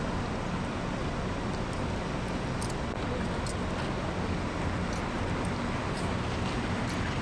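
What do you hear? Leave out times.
Steady outdoor street background noise, a low rumble of distant road traffic.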